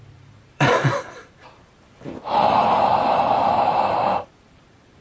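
A man breathing: a quick sharp intake of breath about a second in, then one long open-mouthed exhale of about two seconds, breathed onto a small stretchy toy to warm it.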